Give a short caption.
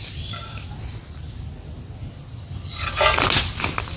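A long bamboo harvesting pole working in the branches of a petai tree.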